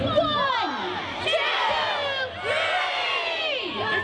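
A crowd of children shouting and cheering together, many high voices at once, swelling about one and a half seconds in and again near the end.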